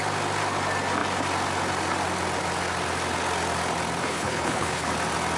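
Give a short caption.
Miniature railway locomotive's engine running steadily.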